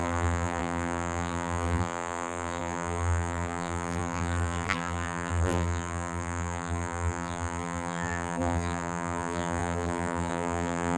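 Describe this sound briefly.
Outdoor ambience: wind gusting on the microphone, with a steady high-pitched insect chirring over it.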